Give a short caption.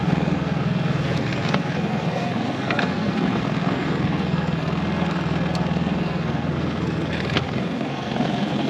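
Small boat's engine running steadily.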